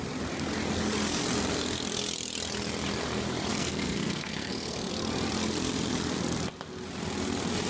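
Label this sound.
kart engine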